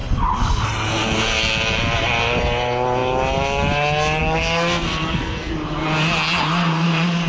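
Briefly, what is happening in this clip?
Several racing kart engines lapping the circuit, their pitch climbing as they accelerate and dropping as they back off for the corners, with engines overlapping as they pass.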